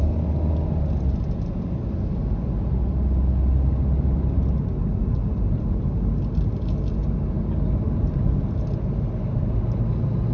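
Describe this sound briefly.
A car driving along city streets: a steady low rumble of engine and road noise, with a few faint ticks.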